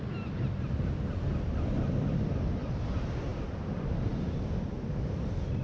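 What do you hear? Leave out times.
Ocean surf breaking and crashing against a pier's pilings.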